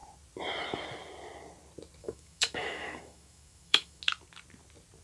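A man sipping beer and tasting it: two soft breaths out, about half a second in and again near the middle, with a few small mouth clicks and lip smacks in between.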